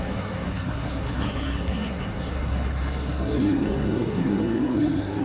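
Small birds chirping in quick runs of short falling notes over a low steady rumble, with a steady humming tone joining about three seconds in.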